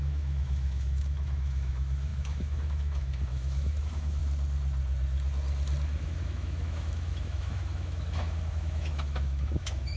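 Old Land Rover's engine running steadily at low revs, a low rumble, as the truck creeps over a rock ledge on the trail.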